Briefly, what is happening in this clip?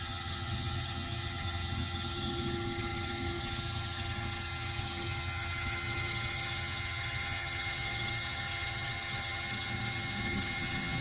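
AGB-3K attitude indicator's electric gyro running on three-phase 36 V 400 Hz power, a high whine that keeps slowly rising in pitch as the rotor spins up, over a steady low hum.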